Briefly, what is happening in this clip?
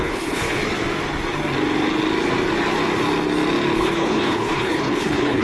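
Motorcycle engine running while riding, with the engine note rising and falling a little, under steady wind and road noise on the bike-mounted microphone.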